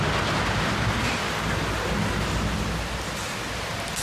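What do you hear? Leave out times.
Building demolition work: a steady low machinery hum under a rough, noisy rumble.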